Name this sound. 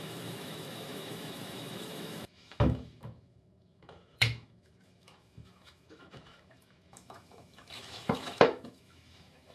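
water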